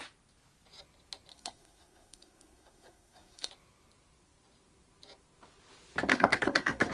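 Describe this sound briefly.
Scattered clicks, taps and scraping of hand tools on old wood.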